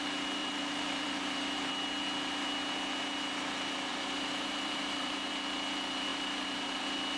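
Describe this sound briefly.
Food processor motor running steadily while it processes a thick vegetable-pulp dough.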